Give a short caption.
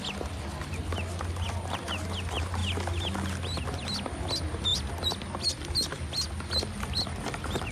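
A clutch of ducklings peeping: many short, quick chirps overlapping throughout.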